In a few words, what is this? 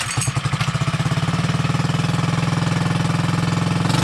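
mini bike engine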